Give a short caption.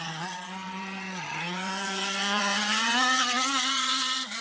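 Radio-controlled powerboat's two-stroke chainsaw engine running hard at speed, its high buzzing note dropping and climbing again several times as the throttle is eased and opened.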